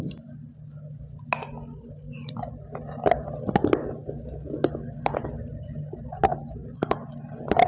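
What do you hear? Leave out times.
Baked clay rolls being bitten and chewed: a long run of sharp crunches and crackling clicks.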